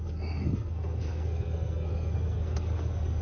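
Peterbilt sleeper truck's diesel engine idling with a steady low hum, heard from inside the cab, with the air-conditioning blower running on full blast. The engine is being left running to do a regen.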